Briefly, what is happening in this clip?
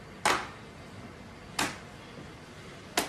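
Four sharp slaps on a large metal tray, each with a brief metallic ring, as raw meat slabs and hands come down on it.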